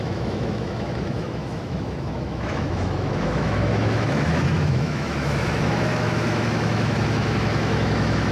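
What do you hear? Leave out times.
A ferryboat's engine running steadily, heard from on board.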